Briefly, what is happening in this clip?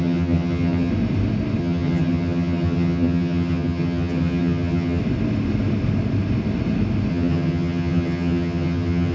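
Steady cabin noise inside a Boeing 737-800 on approach: the drone of its CFM56 turbofan engines mixed with airflow rushing past the fuselage, with a low, even hum and no marked change.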